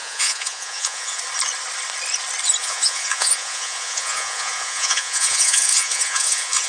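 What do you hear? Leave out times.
Spices tempering in hot oil for a dal tadka: scattered crackles and spoon clicks against the frying pan over a faint sizzle.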